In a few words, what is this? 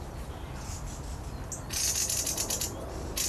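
bird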